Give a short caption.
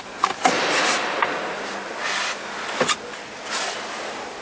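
A folding tray table being pulled out of a car's rear centre console and opened out: several sharp clicks and knocks of its hinged metal-framed leaves.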